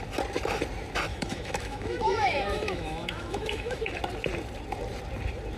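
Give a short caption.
Sharp knocks of a tennis ball on a clay court, racket strikes and bounces.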